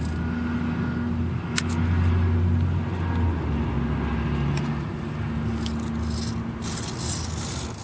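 Brushless motors and propellers of a small quadcopter spinning up and running, a steady low hum with a sharp click about two seconds in.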